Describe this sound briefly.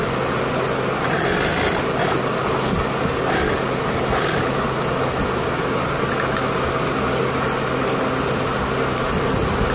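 A steady mechanical hum, with about half a dozen short rustles and scrapes as stiff leatherette bag panels are handled and folded on a sewing table.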